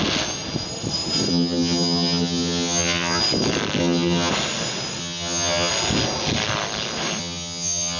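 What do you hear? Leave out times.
Radio-controlled model helicopter flying manoeuvres: a high, steady whine from its drive that dips briefly in pitch and recovers several times, over the whooshing of the rotor blades, which swells and fades as it turns.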